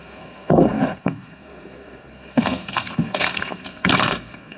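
Short scuffs and knocks of someone moving about and handling a manual tire changer, the loudest about a second in and again near the end, over a steady high chorus of crickets.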